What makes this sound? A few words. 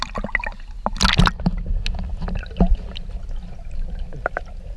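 water splashing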